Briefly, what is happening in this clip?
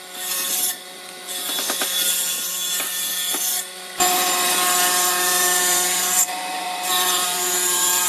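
Table saw running steadily with a constant motor hum while its circular blade cuts through wooden boards in repeated passes.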